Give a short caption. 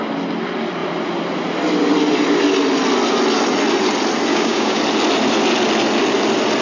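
A pack of NASCAR Whelen Modified race cars, their V8 engines running at speed.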